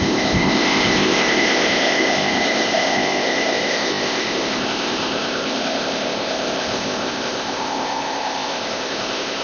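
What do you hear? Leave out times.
São Paulo Metro trains in an underground station.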